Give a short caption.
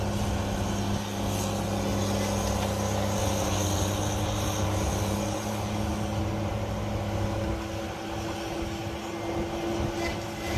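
Heavy equipment's engine running steadily under load.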